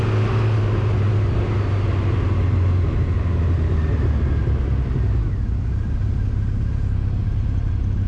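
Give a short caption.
Motorcycle engine running at a steady road speed under a constant rushing noise.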